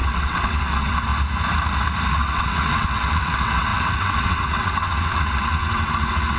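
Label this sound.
race car engine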